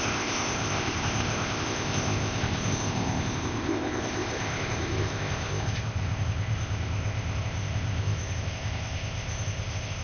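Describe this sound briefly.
Marine diesel engine running in a ship's engine room: a loud, steady noise with a thin high whine over a low hum.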